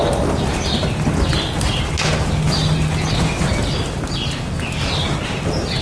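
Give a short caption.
Cutting horse's hooves scuffing and thudding in deep arena sand in quick, irregular steps as it stops and turns on cattle.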